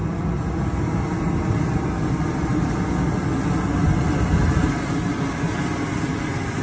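Boeing 747-400ERF's auxiliary power unit (APU) running in the tail, its exhaust giving a loud, steady rush of noise with a faint whine through it.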